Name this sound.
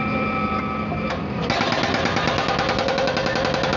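hydraulic breaker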